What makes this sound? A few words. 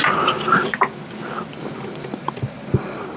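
clicks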